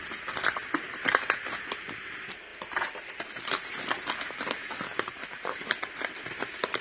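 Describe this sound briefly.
Hands handling a toy doll's cardboard and plastic packaging: faint rustling and crinkling with scattered small clicks.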